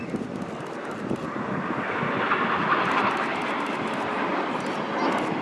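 Jet engine noise from a formation of display jets flying past. It grows louder over the first two seconds, then holds steady.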